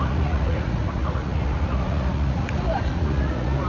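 A single sharp click of a putter striking a miniature-golf ball, about two-thirds of the way in, over a steady low background rumble and faint distant voices.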